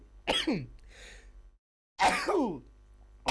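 A person coughing hard in a fit: four harsh coughs, with a short pause after the second.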